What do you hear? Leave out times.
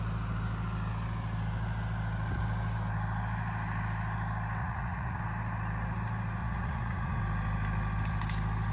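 John Deere 450B crawler bulldozer's engine running steadily while working.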